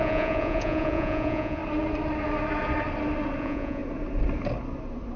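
Steady drone of a slowly driving car heard from inside the cabin, with a low thump about four and a half seconds in.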